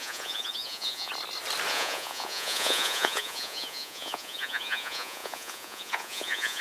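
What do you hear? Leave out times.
Rustling and knocks of fishing tackle being handled among dry reeds at the pond's edge.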